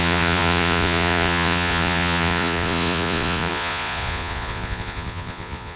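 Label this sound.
lawn mower engine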